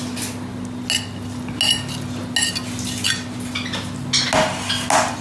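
Metal spoon clinking and tapping against a dinner plate while spreading coconut filling over pastry: a string of short, irregular clicks, the loudest two near the end.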